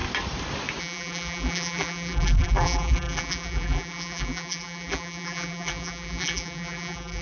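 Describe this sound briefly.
Eggs and butter frying on a flat-top griddle: faint, irregular popping and crackling of the hot fat.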